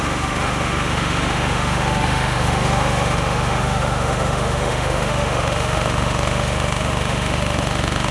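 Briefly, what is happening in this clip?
Small engine of a mini power tiller running steadily.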